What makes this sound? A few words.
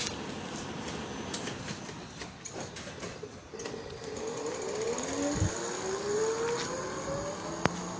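e-bike hub motor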